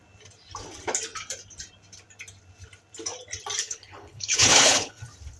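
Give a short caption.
Dishes and metal pans clinking and knocking as they are handled at a kitchen sink.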